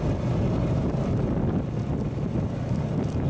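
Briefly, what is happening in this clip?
2015 Honda FourTrax Foreman Rubicon 4x4 ATV running steadily under way on a gravel trail, heard from its own front rack, with wind buffeting the microphone.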